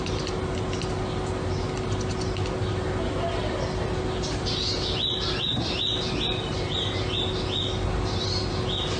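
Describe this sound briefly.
A small bird chirping.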